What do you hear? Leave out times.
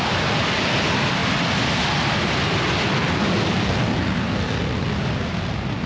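A pair of F-35A Lightning II fighters taking off, their Pratt & Whitney F135 turbofans producing a loud, continuous jet roar.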